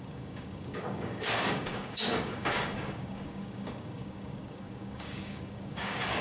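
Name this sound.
oven door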